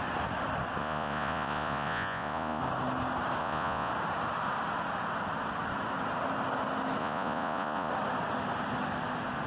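Steady engine noise of a passing vehicle, with a low hum that comes and goes.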